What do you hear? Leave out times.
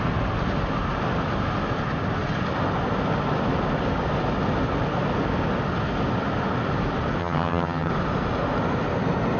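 Steady running noise of a moving vehicle heard from inside it: a constant, even rumble and hiss that holds without a break.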